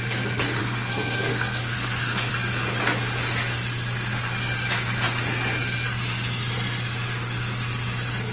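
Battery-powered toy train's small motor and gears running steadily, with a steady low hum and many irregular clicks as it runs along plastic track.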